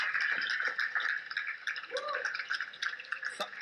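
Audience applauding, a dense patter of many hands clapping that thins out toward the end.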